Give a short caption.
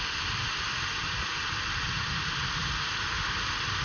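Happy Hour firework fountain burning.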